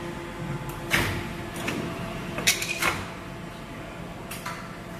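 A multi-station rotary hydraulic press for making brake pads running with a steady hum, broken by about five sharp metallic clacks and knocks, the loudest about two and a half seconds in.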